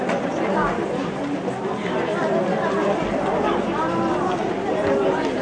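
Crowd chatter: many people talking at once as they walk in a procession, with scattered footsteps.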